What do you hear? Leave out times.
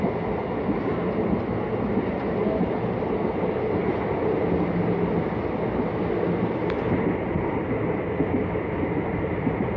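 Indian Railways passenger train running at speed, heard from inside the coach at an open window: a steady noise of wheels on the rails mixed with rushing air.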